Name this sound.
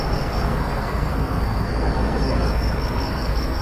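insects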